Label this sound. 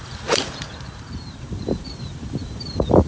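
golf club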